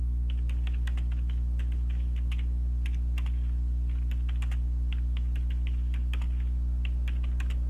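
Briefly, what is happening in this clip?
Typing on a computer keyboard: a quick, irregular run of key clicks with short pauses between words, over a steady low hum.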